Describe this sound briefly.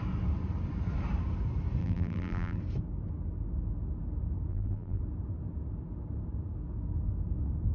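Steady low rumble of a car driving along a road, heard from inside the moving car: tyre and wind noise.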